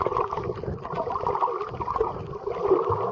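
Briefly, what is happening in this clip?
Muffled underwater sound picked up by a submerged camera: a steady droning rush of water that swells and fades.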